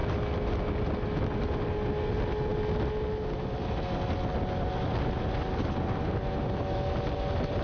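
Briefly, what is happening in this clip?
Sportbike engines running at a steady cruising speed.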